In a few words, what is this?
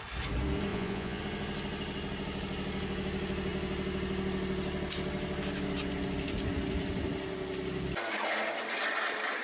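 truck engine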